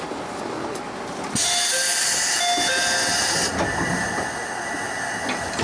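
A stopped electric commuter train sounds a two-note door chime twice over a sudden burst of compressed-air hiss lasting about two seconds, then a dull thump near the end. This is the door-closing sequence: chime and pneumatic door engines.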